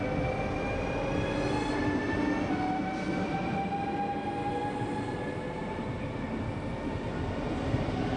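NS double-deck electric multiple unit running through the station and gathering speed. Its traction motors whine, with several tones rising slowly in pitch, dropping back and rising again, over the steady rumble of wheels on rail.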